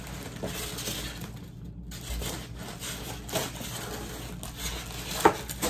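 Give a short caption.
Plastic bubble wrap crinkling and crackling as it is handled and pulled out of a cardboard box.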